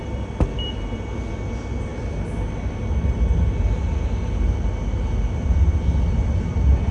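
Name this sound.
ticket machine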